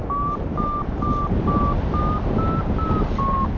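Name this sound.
variometer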